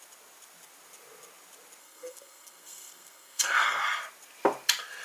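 A glass of lager being drained, with faint swallows. About three and a half seconds in comes a loud breathy exhale, and a second later two sharp knocks as the glass is set down.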